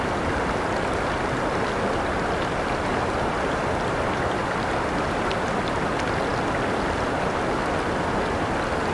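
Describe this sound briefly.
Steady rushing of a shallow river spilling over a low weir.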